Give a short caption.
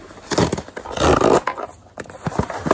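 Packaging of a microphone clip being handled and opened.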